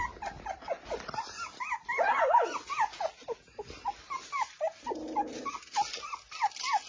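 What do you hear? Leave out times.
A litter of 19-day-old Lagotto Romagnolo puppies whimpering and squeaking: many short, high cries falling in pitch, overlapping one after another.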